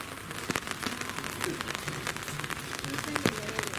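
Rain falling on hard surfaces: a steady hiss dotted with many irregular sharp drip ticks.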